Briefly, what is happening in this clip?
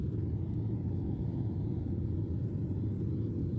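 A propane gas burner firing steadily into a converted electric-kiln chamber: a loud, even, low rumble, the burner newly lit from burning paper.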